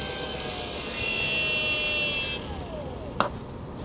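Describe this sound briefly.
Dayton 12-volt DC worm-drive gear motor running unloaded with a high whine.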